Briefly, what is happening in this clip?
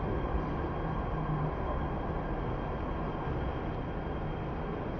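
Jakarta MRT electric train pulling into an underground station behind platform screen doors.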